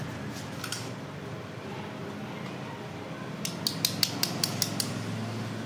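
A quick run of about seven sharp clicks over a second and a half, from small hard copier parts being handled, with a few fainter clicks earlier, over a steady low hum.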